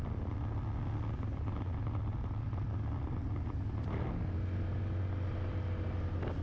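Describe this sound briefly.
Steady engine drone and road noise from a vehicle driving along a town road.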